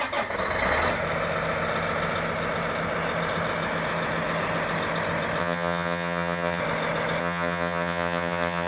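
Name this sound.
tractor engine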